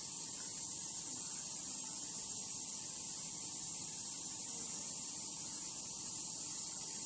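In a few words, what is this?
compressed air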